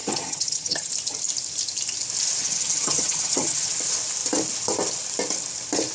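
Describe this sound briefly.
Chopped onions sizzling in hot oil in an aluminium kadai.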